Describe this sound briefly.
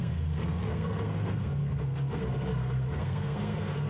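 Supercar engine and exhaust running close by at low revs, loud.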